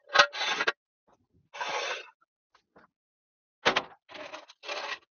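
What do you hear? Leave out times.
Metal clanks and scraping of a steel floor jack and jack stand being handled and rolled across a concrete garage floor as a pickup is lowered. It comes in several short bursts.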